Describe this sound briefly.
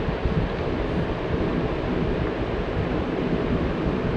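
Steady low rumbling noise.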